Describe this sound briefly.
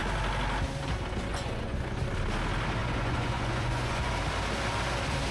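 Heavy diesel engine of a work vehicle running steadily.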